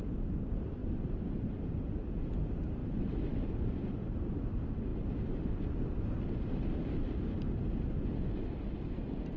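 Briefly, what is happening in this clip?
Wind from a tandem paraglider's flight rushing over the microphone of a pole-mounted action camera: a steady, loud low rumble of wind noise.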